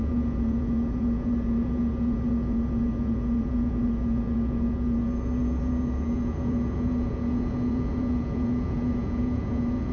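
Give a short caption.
Cabin noise inside a Bombardier CRJ-200 regional jet descending on approach: a steady rush of airflow with the hum of its rear-mounted GE CF34 turbofan engines and a constant droning tone.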